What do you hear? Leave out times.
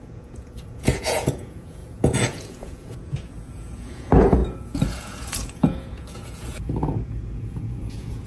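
Kitchen utensils and dishes clinking and knocking during food preparation.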